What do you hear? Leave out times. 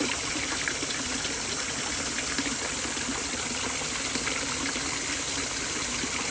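Running water from a stream, trickling steadily and evenly throughout.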